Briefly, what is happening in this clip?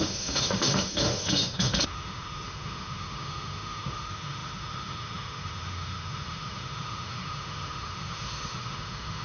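Paper towel wiping oil around the inside of a new round-bottom wok, a series of irregular rubbing strokes against the metal.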